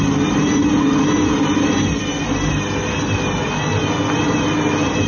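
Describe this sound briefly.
Front-loading washing machine tumbling wet laundry in water, with the drum motor humming steadily and water sloshing.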